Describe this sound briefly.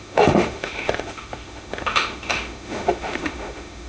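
A pick working around an LED taillight's plastic lens to pry it out of its hardened factory sealant: small scraping and handling noises with several sharp clicks and cracks.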